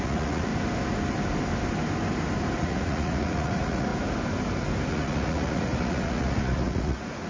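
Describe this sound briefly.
Loud, steady rushing of water and car-wash machinery while a garden hose flushes water through a tire-shine applicator's manifold lines and out of its nozzles.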